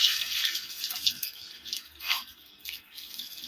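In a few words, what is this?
cat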